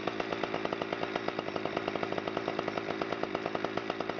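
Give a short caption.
Husqvarna 359 chainsaw's two-stroke engine idling steadily with no hand on the throttle.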